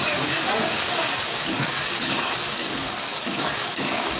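Spice masala sizzling in hot oil in a kadhai while a spatula stirs it, scraping the pan with small clicks.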